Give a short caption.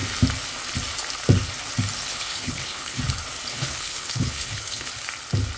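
Chopped onion and garlic sizzling in hot oil in a nonstick pan, frying toward golden brown.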